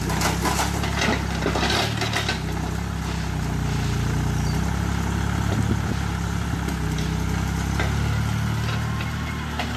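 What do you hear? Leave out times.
Hitachi EX30 mini excavator's diesel engine running steadily, its note rising and falling with the digging load.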